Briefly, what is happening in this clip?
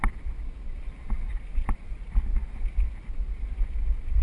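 Mountain bike rolling fast over a dirt singletrack: a steady low rumble of tyres on the trail, with irregular sharp clicks and rattles as the bike jolts over bumps.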